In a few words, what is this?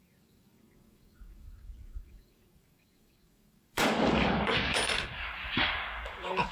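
rifle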